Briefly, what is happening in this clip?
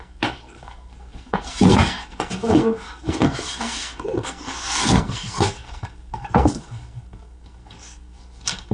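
Cardboard box being handled.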